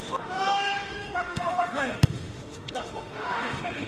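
Several men shouting on a football pitch, with the sharp thud of a football being kicked about two seconds in, the loudest sound, and a few lighter knocks.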